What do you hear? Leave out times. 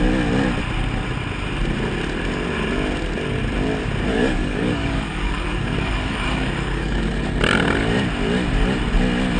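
Off-road motorcycle engine being ridden hard, its revs rising and falling over and over as the throttle is worked and gears change. A single sharp knock comes late on.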